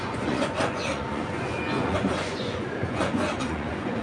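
Cleaver chopping raw pork on a thick wooden chopping block: a run of irregular knocks as the blade strikes through the meat into the wood.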